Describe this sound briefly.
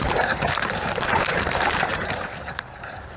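Leaves and twigs rustling and knocking against a small FPV quadcopter's onboard camera caught in a tree.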